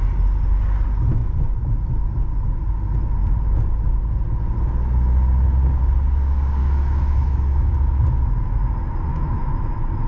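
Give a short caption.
Steady low rumble of road and engine noise from a car driving along a road, with a faint steady whine above it.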